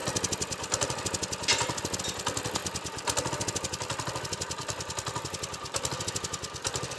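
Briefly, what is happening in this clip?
Engine of a walk-behind mini power tiller running steadily with a fast even beat, just after being started.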